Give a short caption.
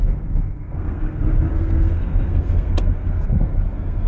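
Steady low rumble of a moving road vehicle's engine and tyres.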